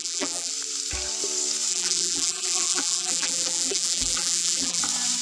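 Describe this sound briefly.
Chopped onions sizzling in hot oil in a non-stick kadai, stirred with a wooden spatula that knocks dully against the pan a few times.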